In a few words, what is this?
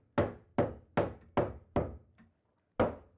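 nail gun, hammer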